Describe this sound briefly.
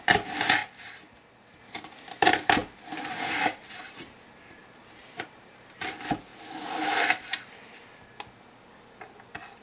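Chef's knife slicing through a red onion and tapping the wooden cutting board, in short runs of quick cuts with pauses between.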